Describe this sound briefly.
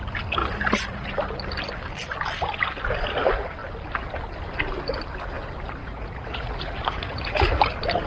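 Water sloshing and splashing in irregular washes, like small waves at the shoreline, with a few sharp clicks.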